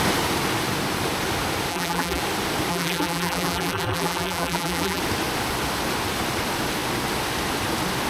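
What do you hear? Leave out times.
Steady rush of small waterfalls cascading into a spring pool.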